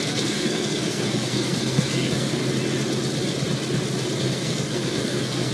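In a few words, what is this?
aircraft engine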